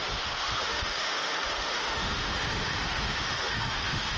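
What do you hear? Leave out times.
Corded reciprocating saw running continuously at a steady level, its blade cutting through the nails that join wooden wall studs.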